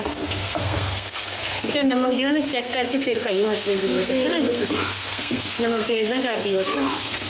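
Metal spoon stirring and scraping diced potatoes, chicken and shredded cabbage around a metal pot over a steady sizzle of frying, with wavering scraping tones through the middle.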